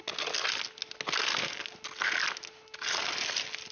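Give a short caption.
Loose stones and rubble being scraped and raked by hand, crunching and clinking in uneven bursts. A metal detector's steady tone sounds on and off, its signal for buried metal.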